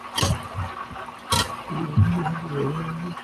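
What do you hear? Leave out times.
Chicken frying in a cast iron pan of hot oil, a faint steady sizzle, broken by sharp clicks of metal tongs.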